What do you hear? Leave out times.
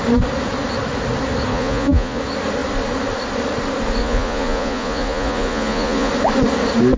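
A honey bee colony buzzing steadily over an open Langstroth hive, with a few sharp knocks of a metal hive tool prying frames apart.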